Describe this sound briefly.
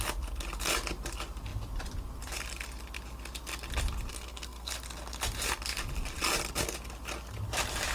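Foil trading-card pack wrappers being torn open and crinkled, with cards handled and stacked between tears; faint, irregular crackling.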